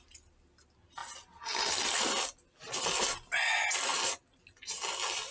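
Noodles being slurped from a bowl of jjamppong soup: four long slurps one after another, starting about a second in.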